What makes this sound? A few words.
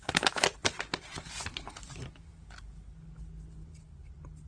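card pack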